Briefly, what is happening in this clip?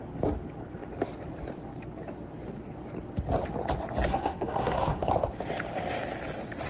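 A person chewing a mouthful of bacon quarter-pounder burger close to the microphone, with scattered wet smacks and clicks.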